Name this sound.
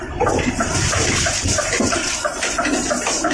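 turn signal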